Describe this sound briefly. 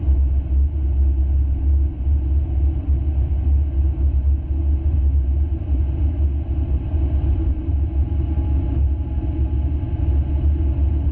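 Audi RS7 Performance's twin-turbo V8 at full throttle at very high speed, heard inside the cabin: a loud, steady low rumble of engine, tyre and wind noise. Faint engine tones rise slowly as it pulls through the top gears toward 300 km/h.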